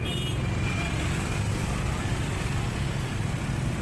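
Steady low engine rumble of road traffic. A brief high-pitched squeak sounds about a quarter second in.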